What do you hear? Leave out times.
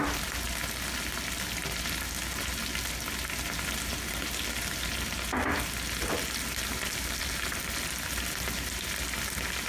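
Seafood boil broth bubbling in a large aluminum stockpot, a steady hiss.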